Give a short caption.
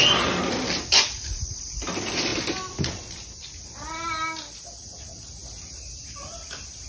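Restroom door handle and latch clicking and knocking as the metal door is worked open, with handling rustle.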